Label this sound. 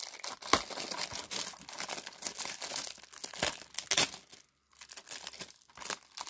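plastic wrap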